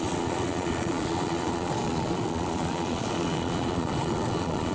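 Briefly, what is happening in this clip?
Boeing 737-800's CFM56 turbofan engines running at idle as the jet starts to taxi: a steady loud roar with a thin, steady high whine on top.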